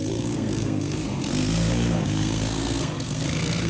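2003 Chevrolet Tahoe's V8 engine running, its pitch rising and falling, loudest about halfway through.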